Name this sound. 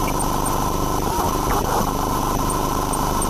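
machine hum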